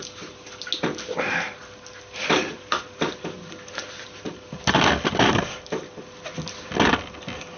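Grip Puppies foam grip cover, wetted inside with soapy water, being twisted and wiggled onto a motorcycle's handlebar grip: irregular rubbing and squishing of wet foam on rubber, with a few louder bursts about four and a half and six and a half seconds in, over a faint steady hum.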